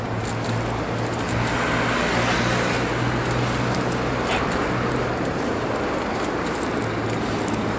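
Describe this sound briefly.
Road traffic noise from a city street heard from a wheelchair rolling along a paved sidewalk, with a steady low hum and many small rattling clicks throughout.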